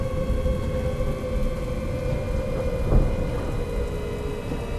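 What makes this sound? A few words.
rain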